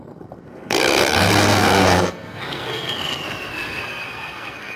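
A-10 Thunderbolt II's 30 mm GAU-8 Avenger rotary cannon fires one burst of about a second and a half, a loud buzzing rip with a steady low hum that starts and stops abruptly. Then the jet's TF34 turbofan whine falls in pitch and levels off as the aircraft passes.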